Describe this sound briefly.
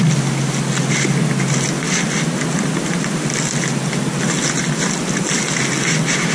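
Plastic-and-card packaging of a GoPro wrist mount being handled and pried open: soft crinkling and rustling.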